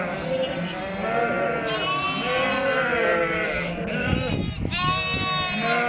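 A flock of ewes and lambs bleating constantly, many overlapping calls at higher and lower pitches.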